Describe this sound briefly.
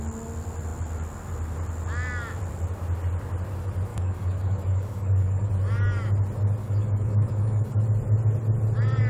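Deep diesel drone of three CL class diesel-electric locomotives under power, growing steadily louder as they accelerate toward the line.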